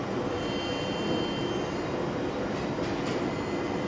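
Steady machine-shop background noise: a continuous mechanical hum and hiss with a faint high whine. A couple of faint brief scuffs come about three seconds in.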